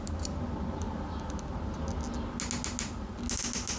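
Sharp clicks and ticks of small action-figure parts being handled and fitted together by hand. A run of four comes about two and a half seconds in, then a quick cluster of about six near the end.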